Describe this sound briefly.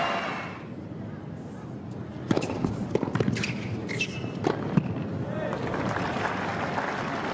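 Tennis play on a hard court: sharp racket strikes and ball bounces, broken by bursts of crowd applause and cheering after points.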